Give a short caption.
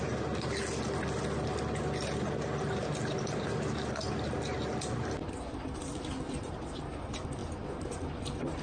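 Close-up eating of fried chicken by hand: chewing and mouth sounds.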